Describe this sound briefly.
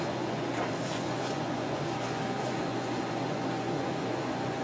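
Steady mechanical hum with several faint steady tones.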